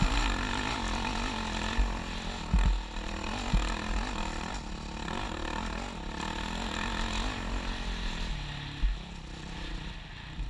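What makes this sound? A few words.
dirt bike engine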